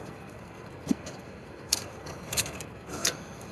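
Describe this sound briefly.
Sparse handling noises.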